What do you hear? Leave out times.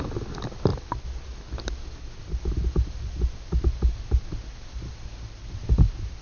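Muffled, irregular low thumps and knocks from an action camera in a waterproof housing moving about underwater in a 50-gallon plastic water drum.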